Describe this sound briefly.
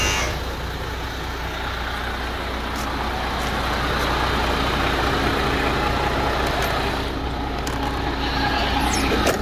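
MAN TGX 480 tractor unit's D26 inline-six diesel idling steadily, heard close to the truck.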